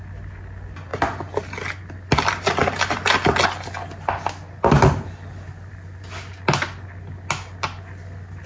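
A run of clicks and knocks, like objects being handled in a small room, densest about two and a half to three and a half seconds in, with one heavier thump about four and a half seconds in.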